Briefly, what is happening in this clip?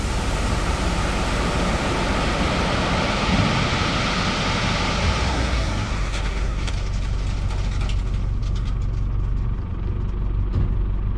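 Truck engine running steadily.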